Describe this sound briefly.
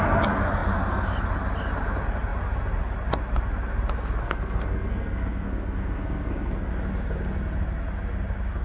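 Sikorsky UH-60M Black Hawk helicopter flying overhead: a steady low rotor beat with turbine engine noise, growing louder as it comes closer.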